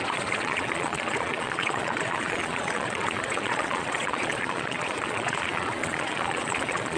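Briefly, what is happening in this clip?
Mountain stream running over rocks: a steady, even rush and trickle of water.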